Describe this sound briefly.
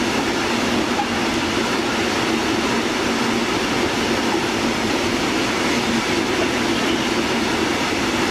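Long freight train of hopper wagons hauled by an electric locomotive passing close by at speed.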